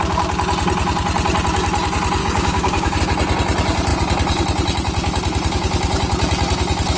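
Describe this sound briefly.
Small tube-well pump engine running steadily with a fast, even thumping.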